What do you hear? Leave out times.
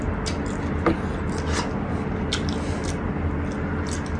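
Close-up chewing of grilled chicken, with wet mouth smacks and frequent short clicks, over a faint steady hum.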